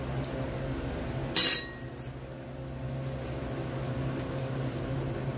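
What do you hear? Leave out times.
Small cardboard box being handled and opened, with scattered light clicks and rustles, and a metal spoon scraping and clinking against a ceramic bowl as powder is scooped.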